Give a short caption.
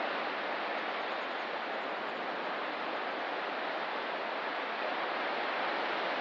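Ocean surf washing continuously as a steady hiss, rising and falling only slightly in level.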